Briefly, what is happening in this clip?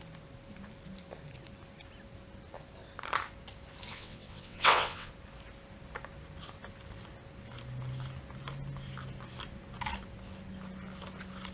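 Rolled paper tubes and sticky tape being handled.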